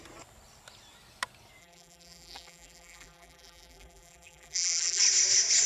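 A few faint high bird chirps over a quiet background, then, about two-thirds of the way in, a loud, fast-pulsing high buzz starts abruptly.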